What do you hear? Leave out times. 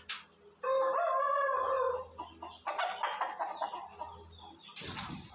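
Ayam Cemani chickens in a coop.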